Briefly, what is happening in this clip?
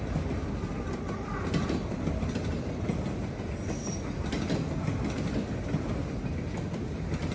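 Autorack freight cars rolling steadily past on the rails: a continuous rumble of steel wheels with occasional clicks over the rail joints.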